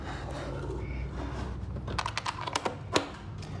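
A quick run of sharp clicks and taps, about two to three seconds in, from handling a metal drywall taping banjo while recovering the mud-coated paper tape that has come loose from it.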